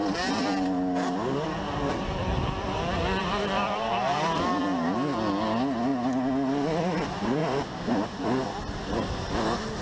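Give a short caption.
Motocross bike engine heard from on board, revving up and dropping back over and over as the rider accelerates out of corners and shifts through the gears.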